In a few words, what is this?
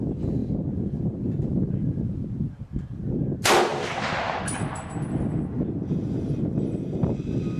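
gunshot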